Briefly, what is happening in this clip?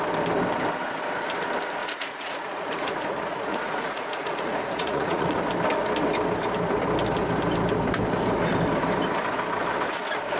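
MTZ-82 tractor's four-cylinder diesel engine running while under way, heard from inside the cab, with steady clattering and rattling of the cab's panels and windows.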